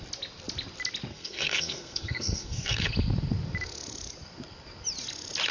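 Birds chirping and calling in short, quick falling notes throughout, over four brief bursts of rustling noise that are the loudest sounds.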